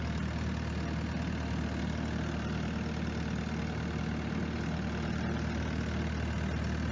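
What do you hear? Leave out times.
2018 Bobcat S570 skid steer's four-cylinder diesel engine running as the machine moves about.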